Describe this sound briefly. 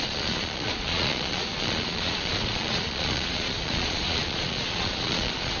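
Pocket spring assembling machine running as it joins strings of pocketed coils into a mattress spring unit: a steady, dense mechanical clatter with a strong hiss, unchanging in level throughout.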